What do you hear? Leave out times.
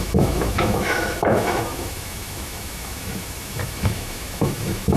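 Nickel fret wire being pressed into an ebony fretboard with a fret caul in a drill press.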